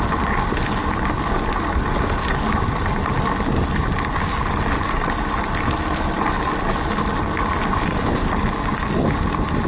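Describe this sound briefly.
Steady wind noise on the microphone mixed with the rumble of bicycle tyres rolling along an asphalt path, picked up by an action camera in an open housing.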